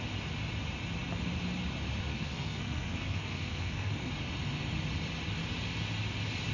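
A 15-inch gauge miniature railway train running steadily: a low engine hum under a constant hiss.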